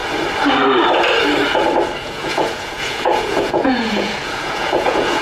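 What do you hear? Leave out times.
Intermittent voices with clinks and knocks of crockery and cutlery in a kitchen.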